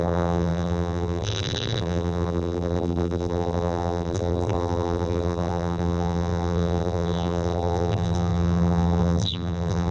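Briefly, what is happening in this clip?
Steady low rumble of city traffic.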